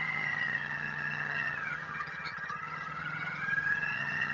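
A motorcycle engine running at low speed, with a higher whine that rises and falls slowly.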